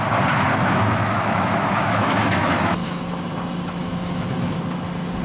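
Diesel locomotive hauling a rail work train past at a distance: a steady engine drone, with a louder rushing hiss over it that cuts off abruptly about two and a half seconds in.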